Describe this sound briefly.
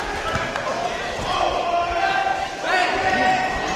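Basketball being dribbled on a gym floor, bouncing repeatedly.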